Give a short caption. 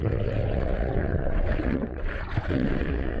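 Muffled underwater rush and gurgle of moving water and bubbles heard through a submerged camera, with a continuous low drone that wavers in pitch.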